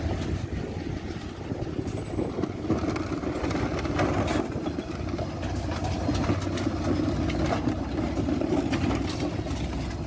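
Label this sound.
garbage truck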